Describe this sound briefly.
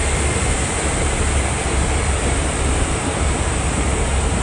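Steady hiss of steam escaping along a standing steam-hauled train, its locomotive LMS Black Five 45407 waiting at a signal.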